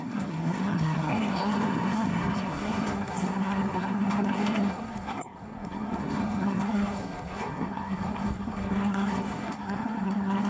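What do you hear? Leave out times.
Coal forge fire burning hard under a forced-air blast: a steady rushing noise with a low, even hum from the air blower, and a few small ticks and crackles.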